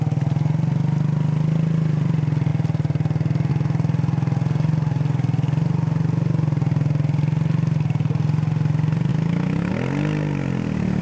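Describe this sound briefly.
Suzuki King Quad 300 ATV's single-cylinder engine running steadily under load as it churns through deep mud and water.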